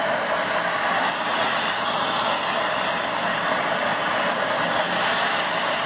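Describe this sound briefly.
Hand-held gas torch burning steadily with an even hiss as its blue flame heats a brass ferrule on a copper pipe, bringing the joint up to heat for silver solder.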